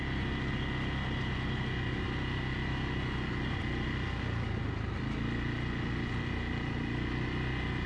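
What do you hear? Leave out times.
ATV engine running as the quad is ridden, its note shifting up and down with the throttle.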